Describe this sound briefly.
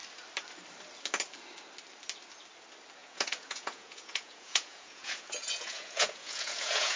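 Irregular crackling and popping of a whole chicken being singed over an open fire, its feathers and skin burning off.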